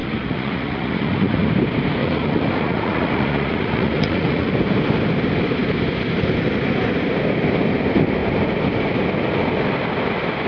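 Heavy shorebreak surf breaking and washing up the sand: a loud, steady rush of water that grows louder about a second in.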